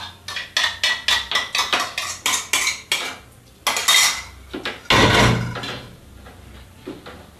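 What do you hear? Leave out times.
Spoons and bowls clattering as batter is poured and mixed. A metal spoon clinks against a ceramic bowl, and a wooden spoon knocks and scrapes in a stainless steel bowl.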